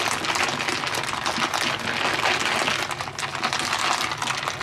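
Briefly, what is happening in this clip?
A plastic Gatorade squeeze bottle of water and drink powder shaken hard.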